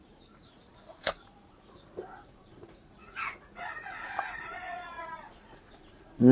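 A man's long, loud closed-mouth "mmm" of tasting, sliding slowly down in pitch, as he chews guava with mayonnaise; it starts about a second before the end. Earlier there is a sharp click and a faint, high, drawn-out call.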